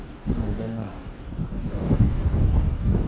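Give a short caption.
Bicycle riding noise.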